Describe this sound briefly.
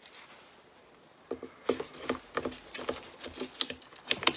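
An M1 chamber brush fitted with a cleaning patch being worked back and forth in an M1 Garand's chamber, giving a quick, uneven run of scratchy scrubbing strokes and small clicks.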